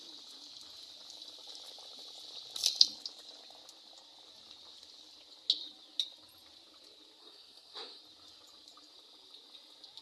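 Pitha batter frying in hot oil in a small wok, a faint steady sizzle. A few sharp clicks cut through it, the loudest a pair about two and a half seconds in.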